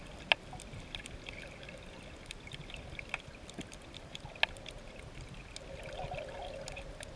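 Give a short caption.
Underwater ambience heard through a camera's waterproof housing: muffled water noise that swells now and then, with scattered sharp clicks and crackles.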